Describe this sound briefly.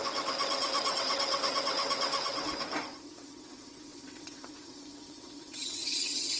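Metal lathe cutting a chamfer on the edge of a ring, the tool chattering with a loud, steady high-pitched squeal that leaves chatter marks in the cut.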